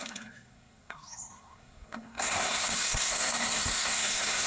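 A loud, steady mechanical hiss, like a shop tool or compressed air running, starts a little over two seconds in and holds to the end, with a few low knocks beneath it and a faint low hum throughout.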